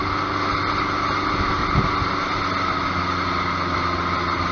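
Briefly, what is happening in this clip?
Motorboat engine running steadily at towing speed, with the rush of water from the wake.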